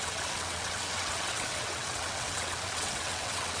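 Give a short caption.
A muddy river swollen by rain, rushing steadily over its rocky bed in a continuous, even rush of water.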